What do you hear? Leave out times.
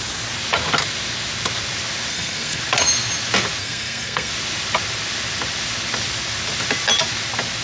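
Scattered sharp plastic clicks and knocks from a pickup's air cleaner housing lid being worked and pressed into place, over a faint steady low hum.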